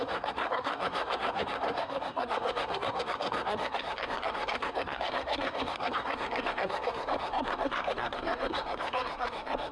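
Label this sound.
handsaw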